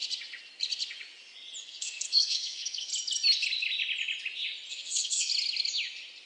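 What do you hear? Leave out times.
Small birds chirping and twittering in a busy, high-pitched chorus of rapid calls.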